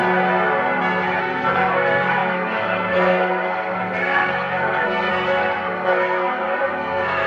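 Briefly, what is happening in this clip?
Eight swinging church bells, tuned F♯, A, C♯, E, F♯, G♯, A and B, ringing together in a peal. Their strokes overlap into a continuous, dense clangour of many pitches.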